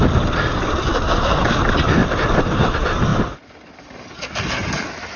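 Wind buffeting the helmet camera's microphone and tyres rumbling over rock as a Sur Ron Light Bee X electric dirt bike is ridden fast. About three seconds in, the sound cuts off suddenly to a much quieter, distant bike crossing shallow water.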